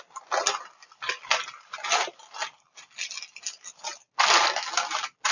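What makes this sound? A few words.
baking paper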